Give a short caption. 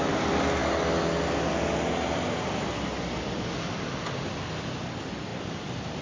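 Steady hiss of rain and tyres on a wet city street.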